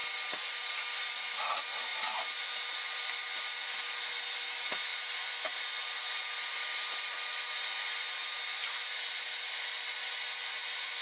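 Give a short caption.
Ninja countertop blender running steadily at speed, blending papaya and aloe into juice.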